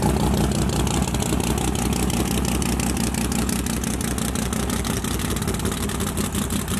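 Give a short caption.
Big-block Camaro drag car's engine idling unevenly in rapid pulses.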